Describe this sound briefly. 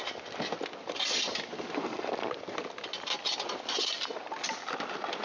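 Light clicks, taps and rustling of small hardware being handled from a cardboard parts box.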